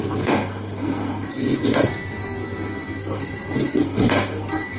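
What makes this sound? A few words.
knife chopping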